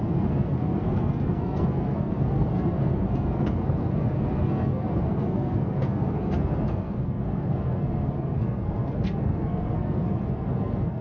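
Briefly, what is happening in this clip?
Steady cabin noise of a Boeing 777 airliner in flight, a low, even sound of engines and airflow.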